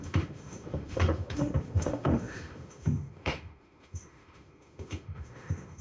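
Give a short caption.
Kitten's paws tapping and knocking on a wooden tabletop as it jumps and swipes at a cat teaser.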